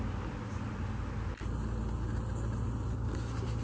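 Steady low hum under a faint even hiss, broken off briefly about one and a half seconds in.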